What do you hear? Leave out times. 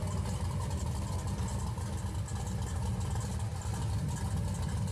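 Chevrolet Chevelle SS V8 idling steadily, heard from close behind at its exhaust.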